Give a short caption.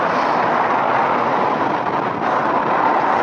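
Single-deck buses running and manoeuvring around a bus station: a steady din of diesel engines and traffic.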